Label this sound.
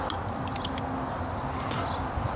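hand tools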